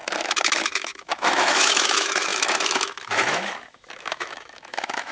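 Paintballs poured from a plastic tub into a paintball hopper, clattering against the hopper's plastic and against each other. The rattle is dense for about three and a half seconds, loudest just before it tails off, then thins to scattered clicks as the last balls settle.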